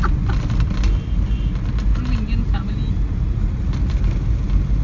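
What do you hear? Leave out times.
Steady low rumble of road and wind noise from a moving vehicle in traffic.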